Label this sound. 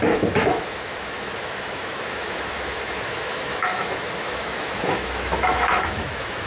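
plywood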